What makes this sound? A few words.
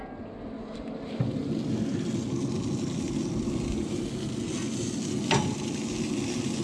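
grill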